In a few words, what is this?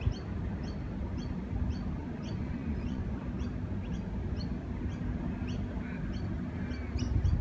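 bird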